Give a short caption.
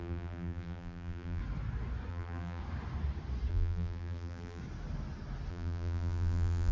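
Road traffic on a busy city street.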